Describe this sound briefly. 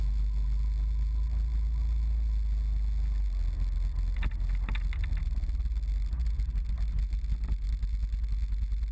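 ATV engine running with a steady low rumble, heard from a camera mounted on the quad, with three brief louder rushes of noise spread through.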